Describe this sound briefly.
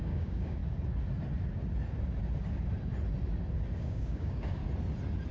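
Covered hopper cars of a slow-moving freight train rolling past, a steady low rumble of steel wheels on rail with a few sharp clicks and clacks from the wheels.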